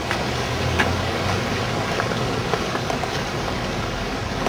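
Steady hiss of outdoor background noise with a few faint clicks and ticks.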